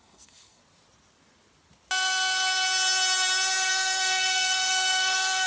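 DeWalt D26204K compact router motor running at speed, a steady whine of several fixed tones over a low hum, starting suddenly about one and a half seconds in after near silence.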